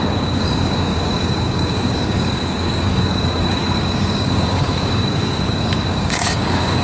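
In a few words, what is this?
ambient noise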